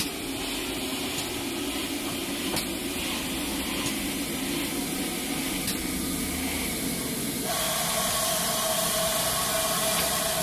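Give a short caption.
Standing steam locomotives letting off steam in a steady hiss.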